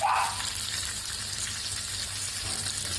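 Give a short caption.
A whole masala-coated fish sizzling in oil on a flat pan: a steady frying hiss.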